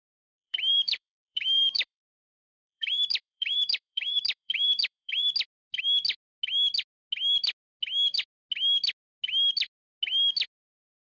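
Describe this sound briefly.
Prinia (prenjak) chirping.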